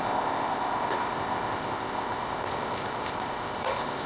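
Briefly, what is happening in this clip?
Tennis ball struck and bouncing during a rally on a hard court.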